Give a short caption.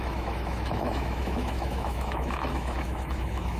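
Heavy truck's diesel engine running with a steady low rumble.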